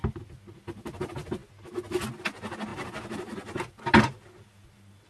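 A knife cutting through a bread roll on a wooden cutting board: a run of small scratchy, rasping strokes, with one sharp knock about two-thirds of the way through.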